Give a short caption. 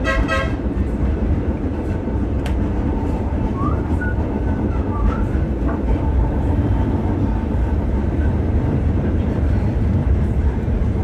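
Blackpool Balloon 700 double-deck tram running along the track, heard from the driver's cab: a steady low rumble of motors and wheels.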